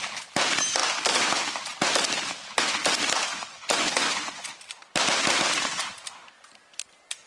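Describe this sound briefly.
FN SCAR 17S semi-automatic rifle firing 7.62mm NATO rounds: a long run of single shots, each a sharp crack with a short echo.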